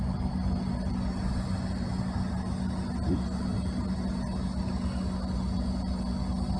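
Steady low mechanical hum with a background hiss, like a running fan or appliance, and one short faint sound about three seconds in.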